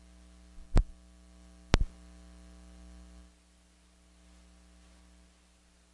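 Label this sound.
mains hum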